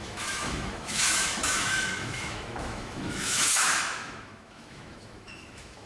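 Fencers' footwork during a sabre bout: shoes scuffing and sliding on a wooden hall floor in two long hissing bursts, with light thuds.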